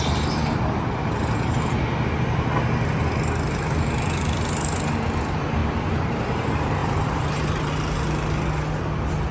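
Steady city traffic noise, an even hum with no distinct events.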